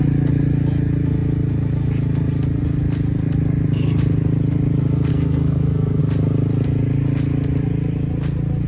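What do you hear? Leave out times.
Vehicle engine running steadily at low speed.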